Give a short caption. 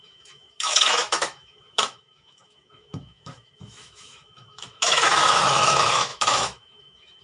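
Packing tape pulled off the roll to seal a cardboard box.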